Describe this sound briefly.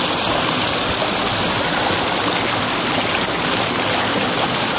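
Mountain stream flowing over rocks in a steady rush, with water splashing past a boulder.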